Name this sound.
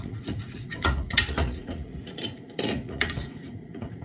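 fork on pan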